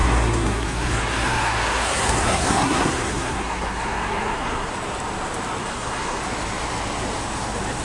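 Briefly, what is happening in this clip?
Urban road traffic: vehicles passing on a city street.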